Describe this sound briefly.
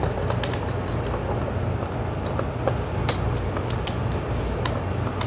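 Small clicks and scrapes of a plastic two-way light switch being handled and a wire being screwed into its terminal with a small screwdriver.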